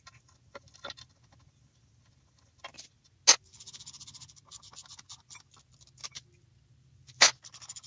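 Socket ratchet clicking in quick runs as bolts are worked loose on a Model T rear axle, with two sharp metal clinks, one about three seconds in and one near the end.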